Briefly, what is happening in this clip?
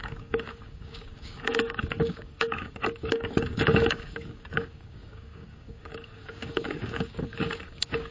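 Tarpon sit-on-top kayak being paddled on the sea.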